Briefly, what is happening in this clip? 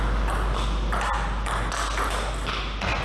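A table tennis ball clicking off bats and table in short rallies, in several groups of quick sharp hits, over a steady low hum.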